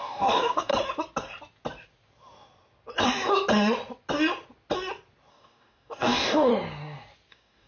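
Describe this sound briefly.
A person's voice making wordless sounds in three loud bursts, coughing and gasping, the last ending in a long falling moan.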